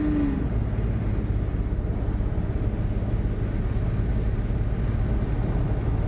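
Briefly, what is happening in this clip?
Car engine and road noise heard inside the cabin while driving.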